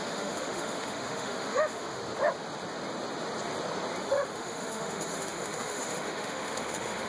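A dog gives three short barks, two close together about one and a half seconds in and one more a couple of seconds later, over the steady rush of ocean surf.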